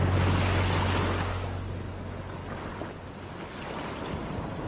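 Small waves breaking and washing up the beach. A low steady hum underneath fades out about one and a half seconds in.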